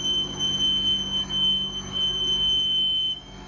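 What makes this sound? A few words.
machine alarm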